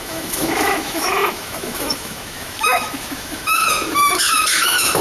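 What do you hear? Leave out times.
Three-week-old Kooikerhondje puppies squeaking and yipping as they play, short high calls scattered throughout.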